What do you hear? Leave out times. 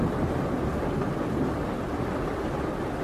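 Steady heavy rain with low rolls of thunder swelling now and then.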